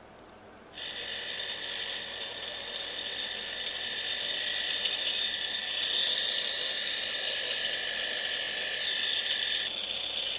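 Small speaker of a recordable greeting-card sound module playing back a recorded track: after about a second and a half of quiet, a steady high buzzing whir starts suddenly and runs on, changing near the end.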